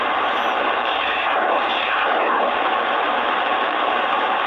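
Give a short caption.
Shortwave band noise from a Sangean ATS-909X2 receiver in upper-sideband mode as the dial is tuned up through the 4.3 MHz range: a steady, even hiss.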